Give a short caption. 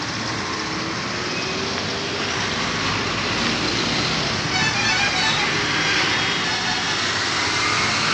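Heavy trucks on a highway, a steady traffic rumble.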